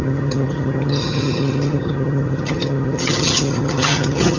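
Folded paper instruction leaflets rustling and being handled, with a few light taps and one soft thump about four seconds in. A steady low hum sits underneath.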